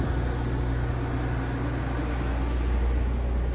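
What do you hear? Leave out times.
Steady low hum of a standing JNR-era 455/413 series electric train's onboard equipment, heard inside the car.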